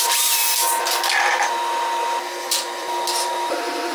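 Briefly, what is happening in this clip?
Cordless drill spinning out the screws of a Honda CG125 engine's side cover in several short runs.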